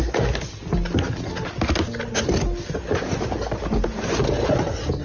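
Packing tape being peeled and torn off a cardboard box and the cardboard flaps pulled open by hand: irregular crackling, tearing and scraping noises.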